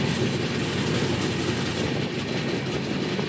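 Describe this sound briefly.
A passenger train running at speed, heard from an open coach door: the clatter of wheels over rail joints mixed with rushing air.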